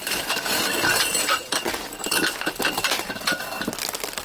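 Metal tent poles clinking and knocking as they are handled and fitted together, a quick run of small metallic clicks with brief ringing.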